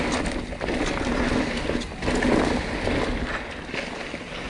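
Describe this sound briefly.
Yeti SB100 mountain bike riding down a dirt trail: steady tyre and wind noise with the bike rattling, and sharp knocks over bumps.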